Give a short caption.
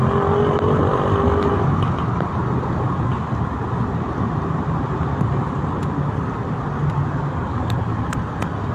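Road traffic passing on a wet street.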